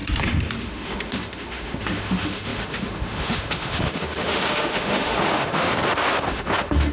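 Rustling and handling noise from a phone microphone being carried about, with a few dull knocks, the loudest about four seconds in and two more near the end.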